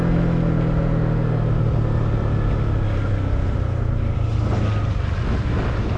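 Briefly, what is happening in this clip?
Yamaha MT15's 155 cc single-cylinder engine running under way.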